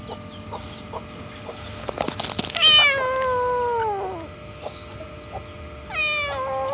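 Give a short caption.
A kitten meowing repeatedly: several long cries, each falling in pitch.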